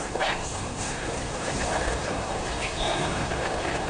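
A single sharp click, then a short animal call with arching pitch just after it, over a faint outdoor background.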